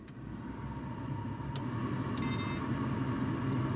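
Repaired Delphi heater blower motor of a 2008 UAZ Patriot running after being switched on, its hum building over the first two seconds and then holding steady, with a few faint clicks. The motor now turns, the sign that the repair worked.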